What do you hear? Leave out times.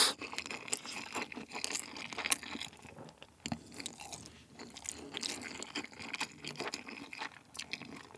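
Close-miked eating sounds: chewing of stir-fried ramen noodles and sauced chicken, broken by about five loud, brief noodle slurps.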